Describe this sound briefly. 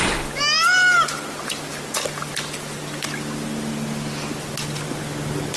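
A toddler's boots splashing and squelching in a shallow muddy puddle.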